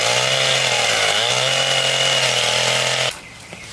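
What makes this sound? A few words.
chainsaw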